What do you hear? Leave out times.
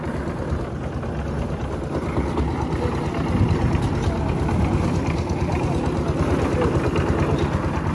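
Engine of a portable drum concrete mixer running steadily with a fast, even beat, as the mixer discharges concrete down its chute; a hoe scrapes through the wet concrete.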